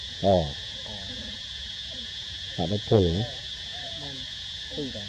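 Steady high-pitched drone of insects, with several short, loud calls that slide down in pitch: one about half a second in, a pair around two and a half seconds in, and more near the end.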